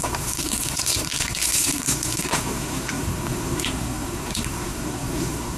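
A person chewing a chocolate nougat candy with the mouth closed, with sharp clicks, most of them in the first half.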